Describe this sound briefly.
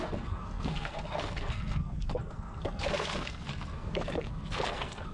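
Water splashing and sloshing at the side of a kayak in uneven bursts as a hooked striped bass thrashes at the surface and the angler reaches into the water to grab it, over a steady low wind rumble on the microphone.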